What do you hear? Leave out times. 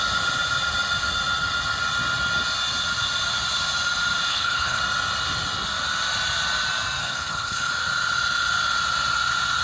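Avro Vulcan XM655's Rolls-Royce Olympus 301 turbojets running on the ground: a steady, loud roar with a high whine on top.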